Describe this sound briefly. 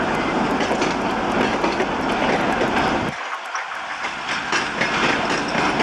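DDB1 diesel train hauled by a 2M62U locomotive section pulling away, its wheels clicking over rail joints over a steady rolling rumble.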